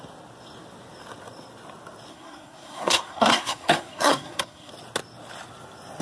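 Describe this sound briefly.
Skateboard wheels rolling on concrete.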